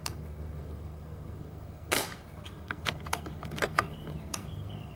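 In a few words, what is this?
air rifle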